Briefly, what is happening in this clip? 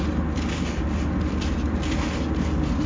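Hands crumbling dry sand-cement mix: a gritty hiss as the sand and powder pour through the fingers, with scattered small crackles of clumps breaking and a few sharper cracks, over a steady low rumble.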